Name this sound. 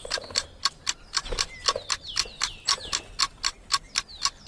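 sound effects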